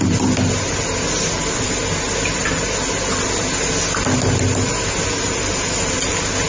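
Cabbage, green peppers, carrots and peas sizzling in oil in a large aluminium pot, a steady hiss. Two short bursts of clicks and scrapes from a wooden spoon against the pot, one at the start and one about four seconds in.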